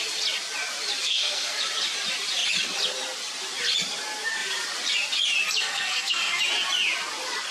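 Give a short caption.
Short, high-pitched animal chirps and squeaks, many in quick succession, over outdoor ambience.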